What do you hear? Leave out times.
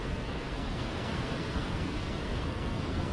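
Sea surf washing against the rocks with wind noise on the microphone: an even, steady rushing with no distinct events.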